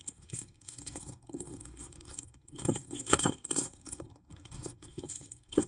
20180427 Iron chain
metal, metallic, Foley, rattling, rattle, chain, prison, onesoundperday2018, iron